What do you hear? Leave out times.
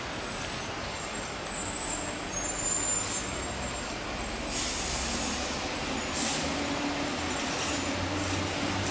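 A heavy engine running steadily.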